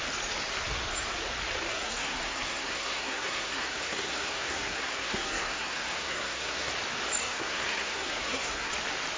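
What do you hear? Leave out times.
Outdoor ambience.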